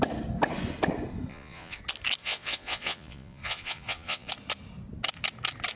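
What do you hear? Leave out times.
Hard plastic clicking and clattering as a plastic umbrella-shaped candy tube filled with jelly beans is handled.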